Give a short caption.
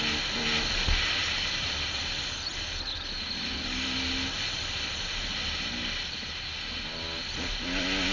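Husqvarna TE 300 two-stroke dirt bike engine under way, its pitch climbing and falling again and again as the rider accelerates and shifts, under heavy wind noise on the helmet-mounted camera.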